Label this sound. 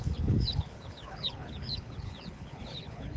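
chicken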